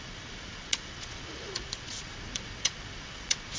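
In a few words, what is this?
stylus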